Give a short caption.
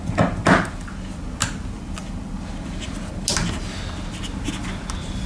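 Light ticks and clicks of small phone parts and repair tools being handled.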